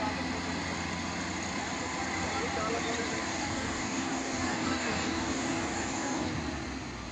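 Kubota KAR90 crawler combine harvester running, a steady engine drone with a constant hum. It grows quieter over the last second or so.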